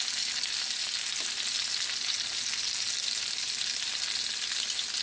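Seasoned oxtails searing in hot oil in a skillet: a steady sizzle with fine crackling.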